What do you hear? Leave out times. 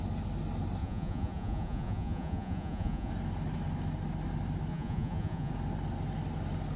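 Fiat 480 diesel tractor engine and the wheat thresher it drives, running steadily under load as sheaves are fed into the threshing drum: a continuous heavy drone.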